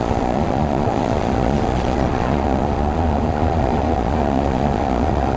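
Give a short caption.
SOR C 9.5 bus's diesel engine running under way, heard from inside the passenger cabin together with tyre and road noise. The low engine drone changes pitch a few times.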